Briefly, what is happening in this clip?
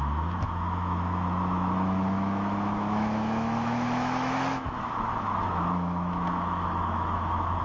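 Exhaust note of a BMW E36 328i's 2.8-litre straight-six through a Supersprint rear muffler, heard right at the tailpipes while driving. The revs climb and fall back at each gear change several times, with steady road and wind noise underneath.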